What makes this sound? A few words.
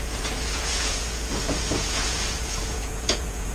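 knocks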